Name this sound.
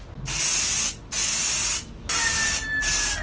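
spray can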